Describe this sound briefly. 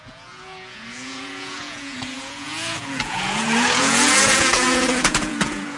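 Car engine revving, its pitch rising and falling and getting louder.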